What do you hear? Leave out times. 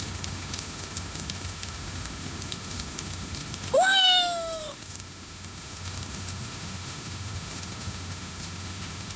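Steady rain falling on paving and foliage, with a fine patter of drops.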